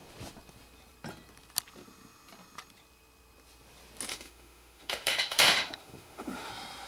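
Scattered clicks and knocks of handling, with a louder clatter about five seconds in as a screwdriver and marker pens are set down on the balance's metal top.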